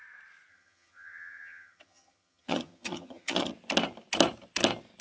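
Stone pestle pounding shredded ingredients in a stone mortar: sharp knocks in a quick, even rhythm of about three a second, starting about two and a half seconds in. Before that come two faint, soft sounds.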